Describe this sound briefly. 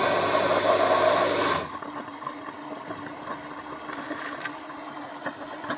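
Bremer Viva fully automatic coffee machine making a cappuccino.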